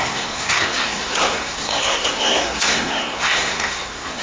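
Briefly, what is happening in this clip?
Scattered small knocks, clicks and rustles from people handling pens, papers and tablets at a meeting table in a quiet room, about half a dozen sharp ones spread through the stretch.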